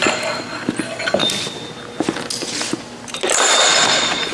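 Small knocks and rattles of volleyball net hardware being handled at the metal upright pole, with a sharp metallic clink about three and a half seconds in that rings briefly.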